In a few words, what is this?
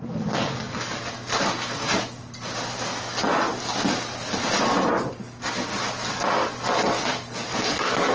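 bubble wrap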